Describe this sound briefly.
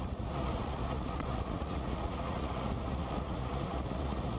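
Steady rush of wind buffeting the microphone, mixed with rolling noise from a gravity speed trike's wheels on rough asphalt at descent speed.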